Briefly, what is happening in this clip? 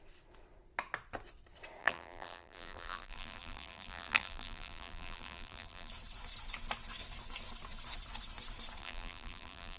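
Steel card scraper (Bahco) rubbed rapidly back and forth on the 1000-grit side of a Trend diamond sharpening stone: a steady, gritty, rhythmic scraping, which is the scraper's flat face being smoothed on the fine grit. A few light clicks and knocks come first.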